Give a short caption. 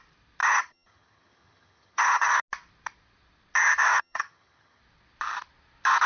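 Ghost box (spirit box) rapidly scanning FM radio frequencies for an EVP session.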